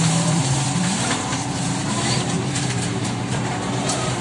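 Kyiv-12.03 trolleybus running, heard from inside the cabin: a steady hum from the electric drive whose pitch rises a little about half a second in, over rolling noise and a few light knocks and rattles.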